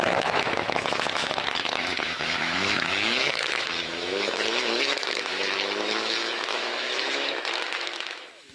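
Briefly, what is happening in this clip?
Rally car engine revved up and down again and again, its pitch rising and falling in repeated bursts, as the car works to drive out after sliding off the snowy stage into the trees.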